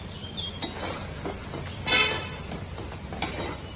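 A few sharp clinks of a utensil against a cooking pan over a steady low hum, with a short horn-like toot about two seconds in.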